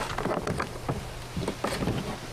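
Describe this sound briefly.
Pelican Vault V770 hard polymer rifle case being handled: a run of plastic clicks and knocks as the case is opened and a rifle is laid into its foam.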